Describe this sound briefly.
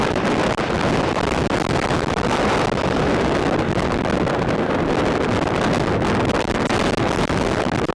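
Loud, steady rushing noise of wind buffeting the microphone, mixed with freeway traffic.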